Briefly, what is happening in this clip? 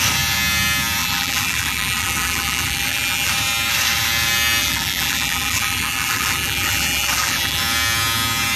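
A Nova electric beard trimmer buzzing steadily as it is run along the jaw and neck, cutting the beard shorter.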